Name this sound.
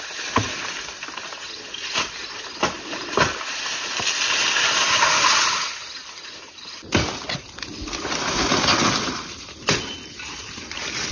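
knocking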